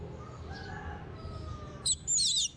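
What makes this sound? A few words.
thrush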